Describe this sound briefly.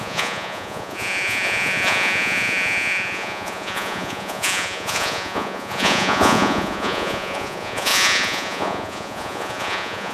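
Roller hockey play: repeated thumps and clacks of the puck and sticks against the boards and glass.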